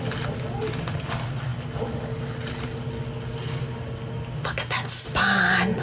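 Soft rustling and light handling of paper and lace packaging over a faint steady hum, with a few small clicks, and a breathy, whispered voice near the end.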